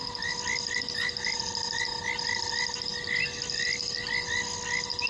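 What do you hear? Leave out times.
Chorus of frogs calling: many short chirps overlapping.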